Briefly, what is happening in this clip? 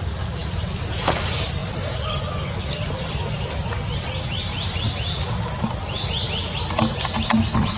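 Outdoor woodland ambience: a steady high insect drone.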